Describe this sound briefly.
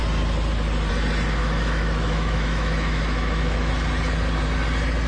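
Heavy diesel truck engine pulling uphill under load, heard from inside a truck cab as a deep, steady drone.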